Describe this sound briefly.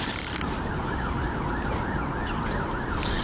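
Spinning reel clicking in quick runs while a hooked carp is played.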